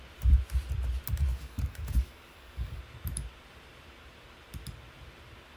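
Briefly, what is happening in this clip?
Typing on a computer keyboard.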